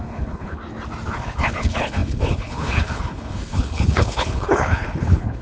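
A springer spaniel panting hard at close range, a quick irregular run of breaths through the middle few seconds, with wind rumbling on the microphone.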